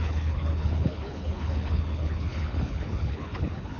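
Open-air festival-ground ambience: a steady low rumble with faint crowd voices and a few scattered knocks.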